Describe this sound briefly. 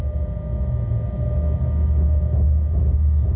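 Locomotive cab interior while the loco rolls slowly on its own.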